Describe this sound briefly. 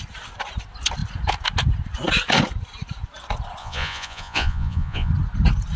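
Garden soil being rubbed by gloved hands through a wire-mesh sieve over a plastic pot.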